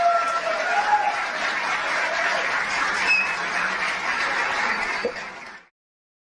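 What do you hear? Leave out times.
Audience applauding in a hall.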